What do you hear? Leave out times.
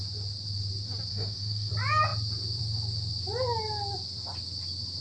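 Steady high-pitched chirring of insects, with a low hum beneath. A few short calls cut in.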